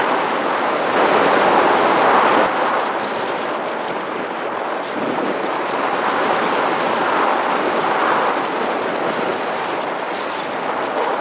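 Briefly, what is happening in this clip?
Wind rushing over the microphone of the onboard camera on a Mini Talon RC plane in flight.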